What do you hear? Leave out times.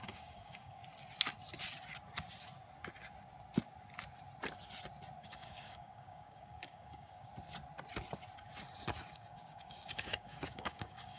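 Pages of a CD album's photobook being handled and turned: faint paper rustles, flicks and clicks.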